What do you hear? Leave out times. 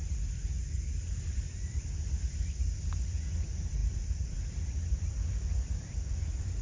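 Steady low rumble of wind buffeting the microphone.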